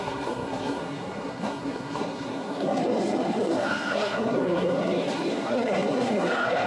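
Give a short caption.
Steady city street noise.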